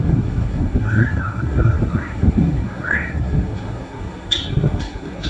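Grey parrot giving a run of short rising whistles, then three sharp clicking chirps near the end, over a steady low rumble.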